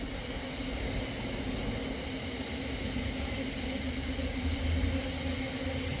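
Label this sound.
freight train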